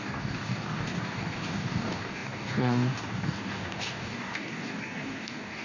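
Steady outdoor background noise, with one short burst of a person's voice about two and a half seconds in and a few faint clicks.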